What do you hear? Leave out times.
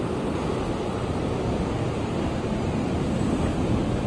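Steady wash of ocean surf with wind buffeting the microphone.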